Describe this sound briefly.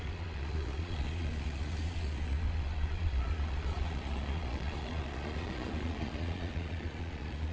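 Florida East Coast Railway freight cars, including double-stack intermodal cars, rolling past on steel wheels and rails with a steady low rumble.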